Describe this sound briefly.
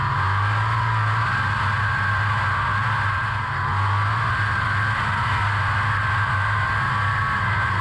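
360 sprint car's V8 engine at racing speed, heard from the cockpit, its note dropping and rising again several times as the throttle is lifted and reapplied around the dirt oval.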